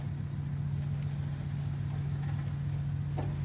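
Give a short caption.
A vehicle engine idling steadily: a constant low hum that holds its pitch throughout.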